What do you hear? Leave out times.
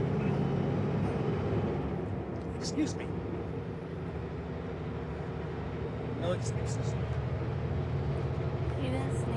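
Kenworth W900L semi truck's diesel engine pulling steadily under load up a hard climb, a low, even drone.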